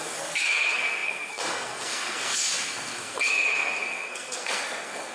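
A metal baseball bat hitting pitched balls twice, about three seconds apart, each crack followed by a ringing ping that lasts about a second. Lighter knocks come between the hits.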